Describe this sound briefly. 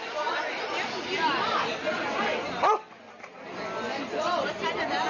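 People talking and crowd chatter, with a dog barking a few times among the voices.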